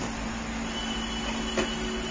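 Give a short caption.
Steady mechanical hum with a hiss running throughout.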